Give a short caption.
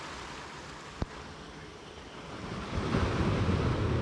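Sea surf breaking on a beach.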